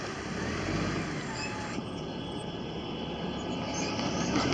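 Freight train's autorack cars rolling past with a steady rumble and rattle. Near the end, road traffic starts moving off and the sound grows louder.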